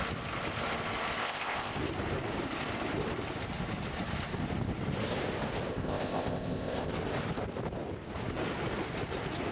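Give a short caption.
Mobile sand washing and screening plant running: a steady, dense rushing noise from the machinery and from water pouring out of its discharge pipes.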